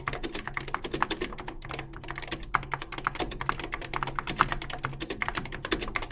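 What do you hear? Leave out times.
Fast typing on a Chyron Telesystems 4044 keyboard: Key Tronic foam-and-foil linear switches under thick double-shot ABS keycaps in an all-steel case, giving a dense, unbroken run of keystroke clacks.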